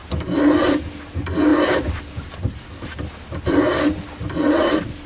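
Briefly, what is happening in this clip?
Lubricated quarter-inch BSP hand tap cutting a thread into a brass door knob, turned with a bar tap wrench.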